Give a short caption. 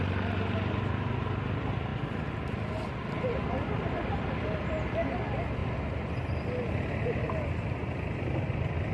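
Road traffic passing.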